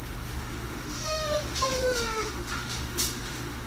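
Two faint, short animal calls about a second in, the second falling in pitch, over a low steady hum.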